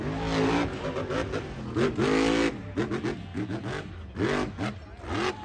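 Grave Digger monster truck's supercharged V8 revving hard in repeated bursts, its pitch rising and falling about once a second as the truck drives its freestyle run and goes over a jump.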